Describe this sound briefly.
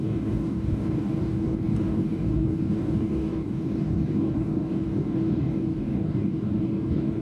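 Cabin noise of a Boeing 737-800 on final approach: the CFM56-7B jet engines give a steady loud hum under a rush of air.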